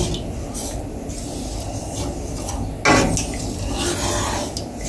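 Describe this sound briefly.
Wooden spatula stirring and scraping through thick curry gravy in a nonstick pan, faintly.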